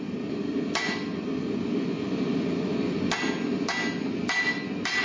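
Hand hammer striking hot steel held in tongs on an anvil: half-face blows forging a shoulder into the bar. Two blows about a second apart, a pause, then four quicker blows about every half second, these with a short metallic ring.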